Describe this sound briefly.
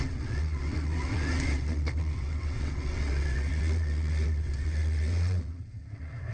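Drift car's engine running at high revs, heard from inside the stripped, roll-caged cabin, with its pitch rising and falling as the driver works the throttle while the tyres spin and smoke.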